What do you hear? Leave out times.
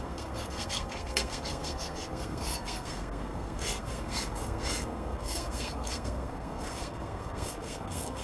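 Steel hoof rasp drawn in repeated strokes across a horse's hoof wall. The strokes file away split, crumbly edges of a brittle hoof. They come in runs.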